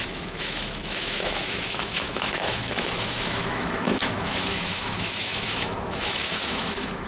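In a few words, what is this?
plastic bag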